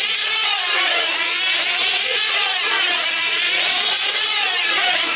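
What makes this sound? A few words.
model aircraft engine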